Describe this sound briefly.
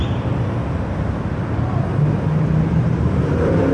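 Street traffic: vehicles running and passing.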